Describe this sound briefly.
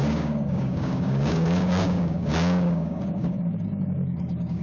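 BMW M42B18 1.8-litre twin-cam four-cylinder engine running on its first start after being swapped into the car, idling steadily.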